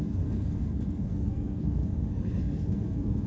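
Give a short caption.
Cabin noise inside an Airbus A340-600 on final approach with flaps extended: a steady, even rumble of airflow and engines with a faint constant hum.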